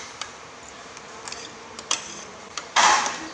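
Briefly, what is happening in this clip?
Metal spoons and forks clicking and scraping against plates and bowls while eating, in scattered light clinks.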